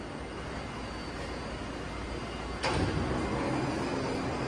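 Taipei Metro C381 electric train standing at the platform with a steady hum. About two and a half seconds in comes a sudden clunk, followed by louder rushing noise as the train's doors and the platform screen doors slide open.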